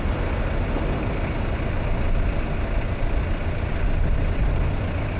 Collégiale Saint-Martin, Angers, France - (607) Church square before noon
Church square before noon; ORTF recording.
recorded with Sony D100
sound posted by Katarzyna Trzeciak
France métropolitaine, France, 23 August 2019, ~12:00